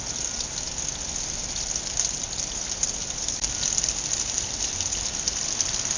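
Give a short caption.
Water pouring steadily from a lion-head wall fountain's spout and splashing into a metal trough below.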